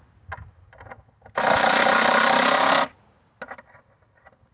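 Cordless impact driver set to a low speed setting, hammering in one burst of about a second and a half as it drives a pan-head screw into the plastic skimmer body. It is stopped once the gasket just squeezes out, so as not to crack the plastic. Light clicks and taps of handling come before and after it.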